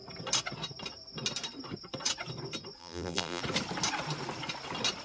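Hand water pump being worked: repeated metallic clicks and clanks from the handle mechanism, joined about halfway by a rushing hiss of water pouring from the spout.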